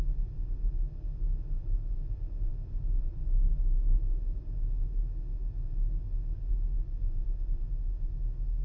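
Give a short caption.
Low, steady rumble of a car driving slowly in city traffic: engine and road noise heard inside the cabin.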